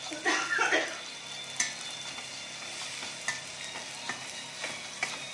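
A spoon stirring green chillies and gram flour in a steel kadai, over a steady sizzle of frying. There are sharp clinks of the spoon against the pan several times and a louder run of scraping about half a second in.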